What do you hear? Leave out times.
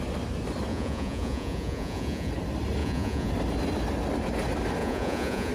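Freight cars of a passing Norfolk Southern train rolling by at close range: steady rumble of tank cars, a gondola and boxcars, with wheels clacking over the rail joints.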